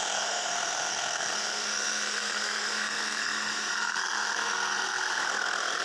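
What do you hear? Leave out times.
Corded electric jigsaw running steadily as its blade saws through a sheet of plywood, a constant motor whine with the blade's rapid stroking.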